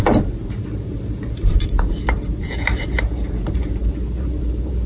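Light handling sounds: a brief rustle of a paper shop towel at the start, then scattered small clicks and taps as a metal pocket rule is set against a pine board.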